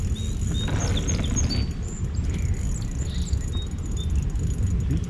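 Wind buffeting the microphone with a steady low rumble, with a scattering of short, high bird chirps over it.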